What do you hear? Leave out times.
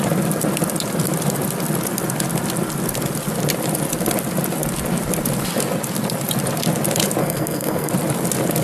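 Wood fire in a fireplace crackling, with frequent sharp pops and snaps, a few louder than the rest, over a steady low rush of the flames.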